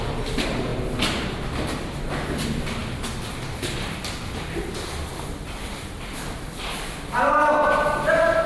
Houli Station, 台中市后里區 - To the station platform
To the station platform direction, Footsteps, underground tunnel
22 January 2017, 11:13